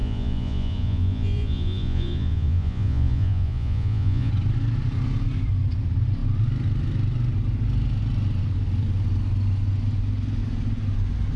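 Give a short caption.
Loud, steady low mechanical hum with a rushing noise over it.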